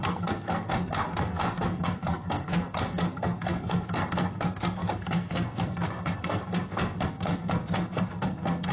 Parc de la Tourelle, Achicourt, France - Moulin d'achicourt
Achicourt (Pas-de-Calais)
Au moulin de la Tourelle, on moud encore la farine "à l'ancienne"
Hauts-de-France, France métropolitaine, France, June 2020